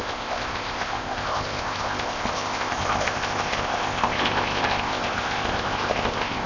Old Town. Placing the Christmas tree on Nov. 17, 2008. Later walking to east. - Old Town, Townhall square. Placing the Christmas tree on Nov. 17, 2008. Later walking to east.